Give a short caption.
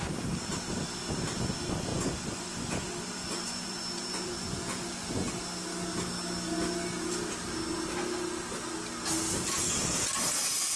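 A live N&W J-class 4-8-4 steam locomotive's steam-driven pump and its fittings.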